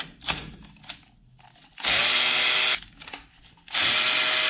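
Electric 3/8-inch ratchet with a Torx bit running in two bursts of about a second each, spinning up quickly and then holding speed, as it loosens the rear brake caliper bolts. A few sharp clicks come before it, from the bit being set on the bolt.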